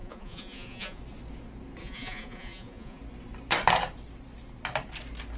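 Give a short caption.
Metal palette knife and scraper scraping oil-paint paste off a glass plate and onto a sheet of paper, with paper rustling and the knife clinking now and then.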